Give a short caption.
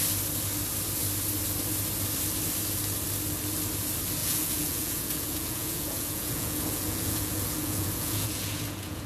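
Butter with chopped onion, garlic and ginger sizzling steadily in a nonstick frying pan as a silicone spatula stirs them.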